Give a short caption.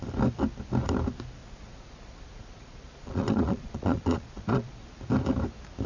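Metal dip-pen nib scratching on drawing paper in quick short strokes as a small signature and date are written.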